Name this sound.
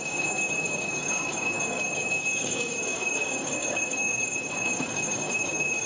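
bell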